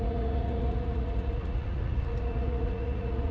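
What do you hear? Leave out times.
Kenworth concrete mixer truck's diesel engine running steadily at constant revs: a low rumble with a steady whine over it.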